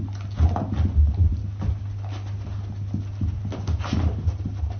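Two dogs sniffing and snuffling through a fabric snuffle mat, with quick irregular sniffs and rustles of the fleece strips, over a steady low hum.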